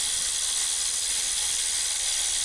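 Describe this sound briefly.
High-speed dental handpiece with water spray cutting a tooth down for a crown: a steady high hiss of air and water spray.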